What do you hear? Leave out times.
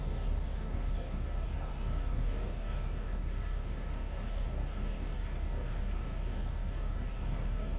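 Helicopter cabin noise in flight: the engine and rotor give a loud, steady drone with a faint steady whine over it.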